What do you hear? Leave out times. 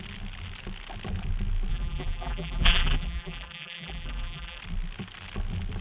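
Irregular low bumps and rumbling of a jet ski's hull being handled and rocking in shallow water, carried through the camera mounted on it.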